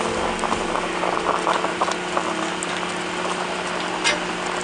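Grilled cheese sandwich frying in a cast iron skillet over a small wood fire: a steady sizzle, with a cluster of light clicks and crackles about one to two seconds in and another near the end as twigs are fed into the firebox.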